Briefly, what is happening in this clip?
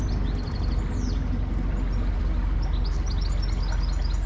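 A boat's engine running steadily as a low hum.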